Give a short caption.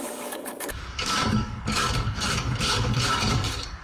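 Hand tap cutting 1/8-inch pipe threads into a metal steam-port fitting held in a bench vise.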